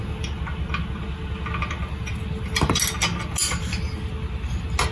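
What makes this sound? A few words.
wrench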